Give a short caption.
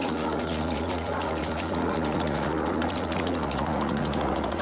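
Model paddlewheel towboat's electric motor and pulley drive running, with the stern paddlewheel turning in the water: a steady mechanical whirr with a fast, even chatter.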